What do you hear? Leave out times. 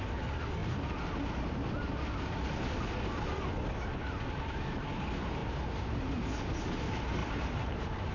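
Matterhorn fairground ride running at speed, its cars going round the undulating track with a loud, steady rushing and rumbling noise.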